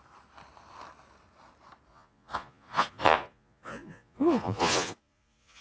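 Utility knife drawn along a steel ruler, scratching through paper-backed walnut veneer, then several loud sharp crackles and a brief wavering, falling sound as the thin veneer sheets are handled and flexed.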